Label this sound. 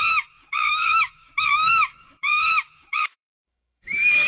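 horse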